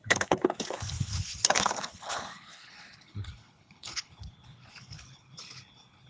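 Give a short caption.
Shells and stones clicking and knocking as they are picked over by hand among rocks.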